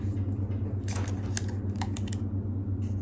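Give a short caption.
Scattered small clicks and taps from handling a Canon G7X Mark II compact camera as its flip screen is tilted up, fingernails clicking on the body. A steady low hum sits underneath.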